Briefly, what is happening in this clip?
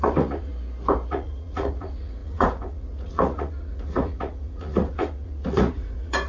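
A knife chopping cooked chicken breast on a cutting board.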